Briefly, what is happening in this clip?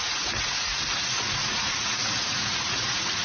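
Oil sizzling steadily around a pre-boiled, flour-coated whole chicken shallow-frying in a pan, with a few faint low knocks.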